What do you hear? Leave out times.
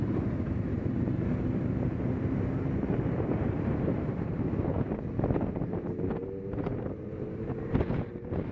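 Cruiser motorcycle engine running under way, heard from the rider's seat, its note rising and falling with the throttle.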